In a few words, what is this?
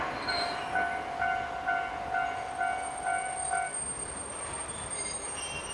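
level crossing bell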